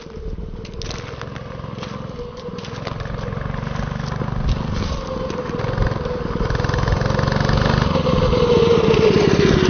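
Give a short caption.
Coleman CC100X mini bike's 99cc single-cylinder four-stroke engine approaching.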